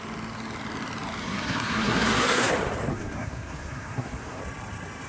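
Oncoming tractors passing close by a moving motorcycle. Their engine noise swells to its loudest about two and a half seconds in and then falls away, over a steady rush of wind and the motorcycle's own engine.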